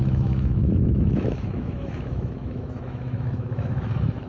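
Boeing Stearman biplane's radial engine running as the plane flies overhead. It is loudest about a second in, then quieter after about a second and a half.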